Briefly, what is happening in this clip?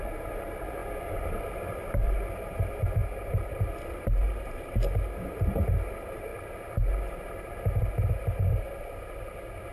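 Muffled underwater sound picked up through a camera's waterproof housing.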